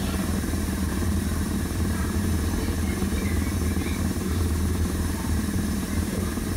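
A pot of kheer (milk, rice and khoya) simmering on the stove, heard as a steady low hum.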